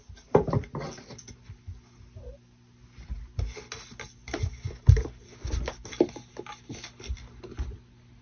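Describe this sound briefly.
Scattered light knocks, taps and scratchy rustles of cats playing on carpet, batting a small empty plastic catnip bottle about.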